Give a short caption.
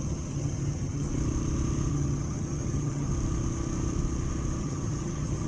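Yamaha TT-R125 trail bike's single-cylinder four-stroke engine running steadily while riding along a dirt road, heard from a camera mounted on the bike.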